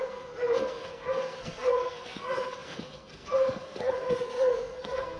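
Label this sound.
dog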